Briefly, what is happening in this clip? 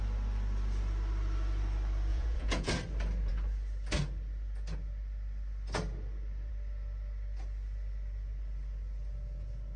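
Elevator running.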